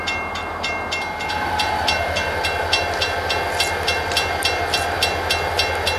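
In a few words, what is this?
crossing bell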